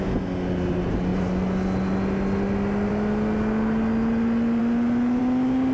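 Motorcycle engine, a Yamaha R1 inline-four, running steadily under way, its note climbing slowly as the bike gently picks up speed, with wind rush over the microphone. The sound cuts off suddenly at the very end.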